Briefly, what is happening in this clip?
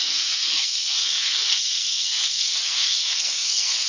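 Gravity-feed air spray gun hissing steadily as it sprays base coat paint.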